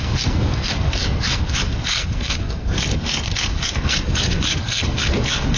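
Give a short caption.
Charred skin being scraped off a fire-roasted sweet potato.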